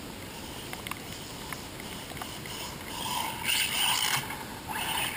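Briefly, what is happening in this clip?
Losi Mini 8ight 1/14-scale electric RC buggy driving on grass at a distance, a faint motor whine with tyre noise.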